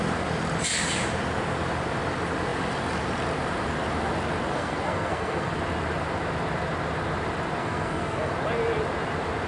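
Scania L113CRL bus diesel engine idling steadily, with a short sharp hiss of compressed air from the air brake system about a second in.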